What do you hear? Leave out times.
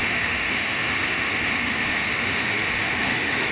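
Boeing 737-300's CFM56-3 jet engines running at a steady setting: a constant rushing noise with a thin, high whine held on one pitch, neither rising nor falling.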